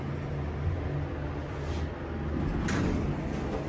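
Montgomery hydraulic elevator's doors sliding open over a steady low hum, with a faint click about two seconds in and a louder knock near three seconds.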